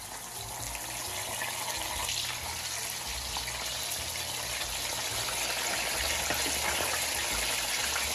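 Mackerel fillets frying in hot oil in a frying pan: a steady sizzling hiss with scattered pops, growing a little louder as the fillets are laid in with a spatula.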